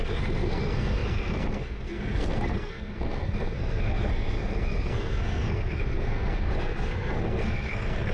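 Radio-controlled off-road car heard from on board as it races over dirt: its motor whines up and down in pitch with the throttle over a continuous rumble of tyres and gravel. A few knocks from bumps come between about one and a half and three seconds in.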